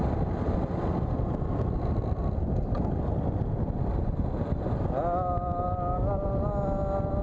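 Wind rushing over the microphone and a Bajaj Pulsar 135 LS's single-cylinder engine running while the motorcycle is ridden. About five seconds in, a pitched tone rises and holds for about two seconds.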